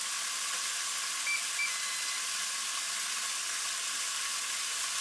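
Steaks sizzling steadily inside a closed Tefal OptiGrill contact grill. About one and a half seconds in, the grill beeps twice and then gives a longer tone, its signal that the steaks have reached the next doneness stage (medium).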